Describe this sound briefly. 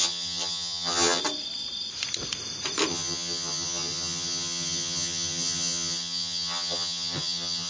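Crickets and other night insects trilling steadily, under scattered sharp clicks, knocks and light clatter of camp gear being handled, including a metal lid set on a stainless steel pot.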